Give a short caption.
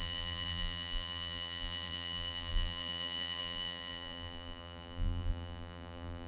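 Altar bell ringing at the elevation of the consecrated chalice.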